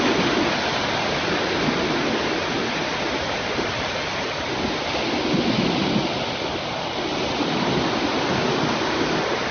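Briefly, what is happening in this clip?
Ocean surf breaking and washing up onto a sandy beach.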